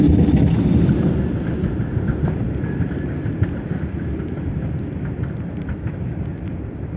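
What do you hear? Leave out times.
Blue low-floor tram approaching and passing close by on snow-covered rails.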